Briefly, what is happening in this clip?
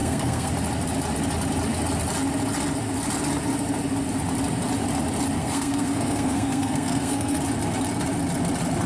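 A drag car's engine pulling hard off the line.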